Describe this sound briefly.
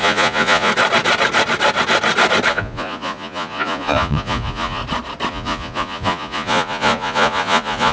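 Sharp knocks of a knife chopping.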